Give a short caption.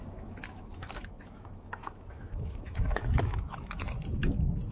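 Climbing harness hardware (carabiners and metal clips) jingling and clicking irregularly as a tree climber moves down the trunk on his rope.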